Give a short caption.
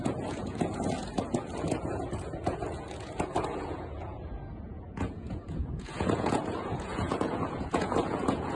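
Many fireworks going off together: a dense, irregular run of bangs and crackles.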